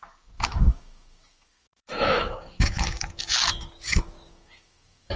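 A few faint clicks, knocks and a short rustle from hands handling parts of a stripped engine, with long quiet gaps between them.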